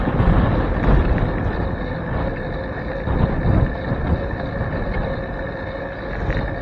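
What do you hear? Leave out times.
Wind buffeting the microphone of a bicycle's handlebar camera, with a dense low rumble from the ride.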